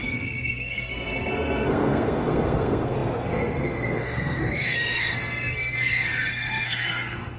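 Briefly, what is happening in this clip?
JR Freight EF210 electric locomotive running slowly past, its wheels squealing in a series of high, wavering squeals over a steady low hum.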